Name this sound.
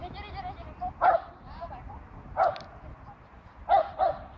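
dog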